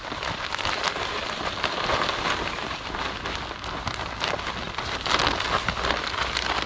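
Peat moss pouring from its bag into the mesh cage of a Landzie roller spreader: a steady rustling hiss of loose peat and clumps landing, with many small ticks throughout.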